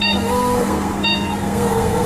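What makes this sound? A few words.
patient monitor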